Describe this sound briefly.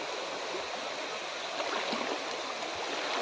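Muddy floodwater flowing past fence posts, a steady rushing of water.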